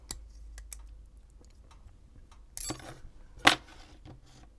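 Small metal clicks and clinks as a Demko AD20.5 folding knife is taken apart by hand and a liner is worked off the frame. A brief scrape comes just before the middle, then one sharper click a little later.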